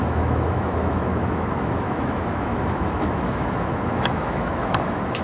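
Steady low rumble of distant street traffic, with a few sharp clicks in the last two seconds, the loudest a quick cluster near the end.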